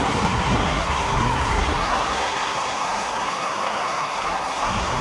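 Meltwater stream running out from under a snow patch, a steady rushing of water, with wind buffeting the microphone in gusts that ease off about halfway through and pick up again near the end.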